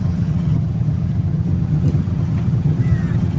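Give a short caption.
Lifted Toyota 4Runner's V6 engine running steadily at low revs as the truck crawls along in low gear.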